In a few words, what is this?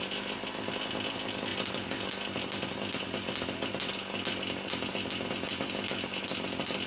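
trimmer engine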